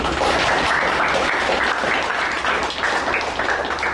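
A small audience applauding: many hands clapping together, starting all at once and thinning out near the end.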